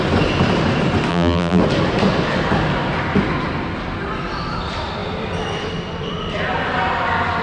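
Indistinct voices of young floorball players echoing in a large sports hall, with scattered sharp knocks of sticks and ball on the court, busier in the first half.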